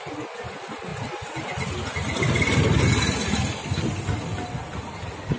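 A motor vehicle engine running in a street, with a low rumble that swells to its loudest near the middle and then eases off.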